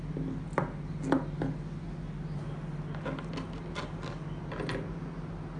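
A steady low hum with a scattering of short light clicks and taps, roughly one a second, from handling close to the microphone.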